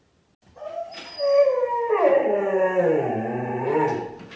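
Siberian husky giving one long, wavering howl that starts about a second in and slides steadily down in pitch before fading out near the end.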